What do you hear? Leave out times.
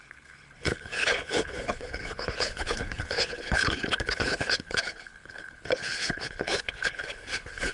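Wheels rolling over loose gravel.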